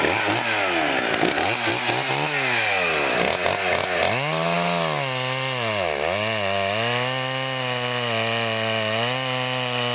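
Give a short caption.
Stock Husqvarna 61 two-stroke chainsaw running at full throttle and cutting through a log.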